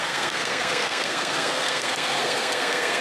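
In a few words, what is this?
crowd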